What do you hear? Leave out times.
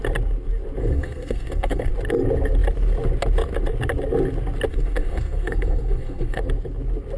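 Wind buffeting a GoPro in its housing aboard a boat, a steady low rumble, with choppy water slapping the hull and a flag flapping in the wind, giving many irregular snaps and knocks.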